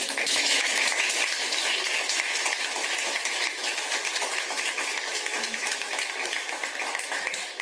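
Crowd applauding, starting suddenly, loudest in the first second or so and then slowly thinning out.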